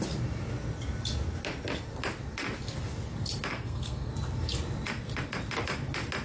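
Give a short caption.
Eating sounds from two people eating rice by hand from glass bowls: frequent short, sharp clicks and smacks of chewing and of fingers and food against the bowls, over a steady low hum.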